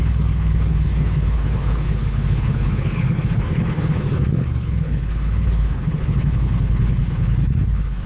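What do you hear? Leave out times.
Triumph Speed Twin 900's parallel-twin engine running under way, heard from the rider's position.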